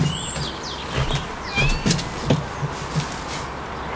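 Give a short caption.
Small birds chirping and whistling in short, scattered phrases, with a few soft knocks and rustles of handling close by.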